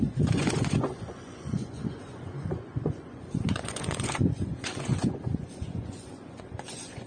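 A deck of oracle cards being shuffled by hand, the two halves riffled together, in several short bursts.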